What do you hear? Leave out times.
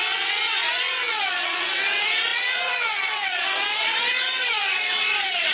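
Several F2C team-race control-line models' 2.5 cc diesel engines running flat out, a high, buzzing whine whose pitch rises and falls over and over as each model circles.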